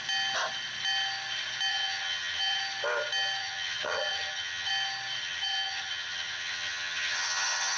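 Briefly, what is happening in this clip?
Sound system of a model steam locomotive.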